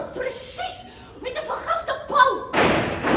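Actors speaking on stage, then a sudden loud thump about two and a half seconds in that rings on for just under a second.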